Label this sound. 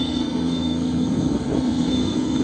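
truck engine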